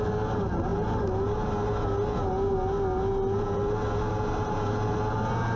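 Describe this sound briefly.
Restrictor-class dirt-track sprint car's engine heard from the cockpit, running flat out at high revs with its pitch dipping and rising through the corners.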